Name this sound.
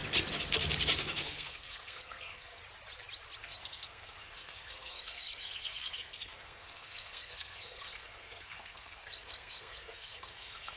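paintbrush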